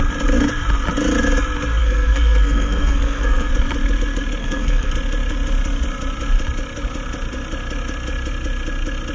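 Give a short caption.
Dirt bike engine revving up and easing off again and again while riding a rough trail.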